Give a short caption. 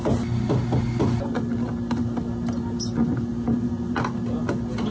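Light knocks and clacks of hard plastic as a milk carton is set down and white lids are fitted onto clear plastic blender cups on a stone counter, a dozen or so irregular taps.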